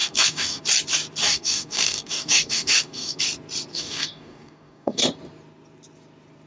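A fine-bladed hand saw cutting through the casing of a TAGinn AFG-6 airsoft grenade: a quick run of back-and-forth strokes, about four a second, for some four seconds, then one last stroke about a second later before it stops.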